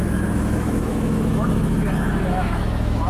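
Steady low rumble of an idling vehicle engine, with faint scraps of conversation over it.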